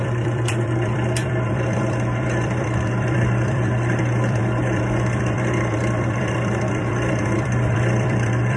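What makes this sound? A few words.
wood lathe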